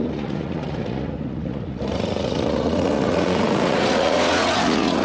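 2006 Harley-Davidson Night Train's 103-cubic-inch stroker V-twin with 10.5:1 compression, running through RB Racing pipes. It runs low for about two seconds, then accelerates toward and past the listener, rising in pitch and getting louder, with a brief dip in pitch near the end.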